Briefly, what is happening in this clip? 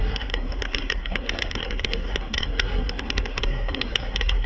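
Road bicycle ridden slowly on asphalt: steady tyre and wind noise with a dense rattling crackle and a low rumble.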